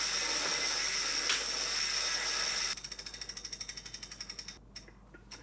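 Wahoo KICKR V5 direct-drive smart trainer coasting after a sprint, with the rider no longer pedalling. Its flywheel whirrs with a high whine for about three seconds, then the freehub pawls on the trainer's cassette click rapidly, slowing and dying away as it spins down.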